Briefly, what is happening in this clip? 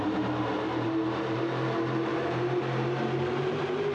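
Supercharged engine of a modified pickup pulling truck running steadily while hooked to the sled.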